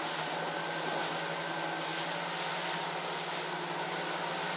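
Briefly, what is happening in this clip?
Motorboat running at speed on open sea: a steady engine drone under the constant rush of water and spray from the hull and wake.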